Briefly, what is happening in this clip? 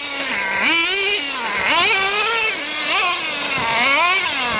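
Tamiya TNX 5.2 nitro RC monster truck's small glow-fuel engine revving up and down over and over as it is driven.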